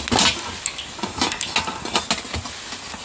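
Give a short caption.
Sticks of compressed sawdust charcoal (ogabinchotan) clinking and knocking against an aluminium pot as the pot is handled and set down, a string of irregular sharp clinks.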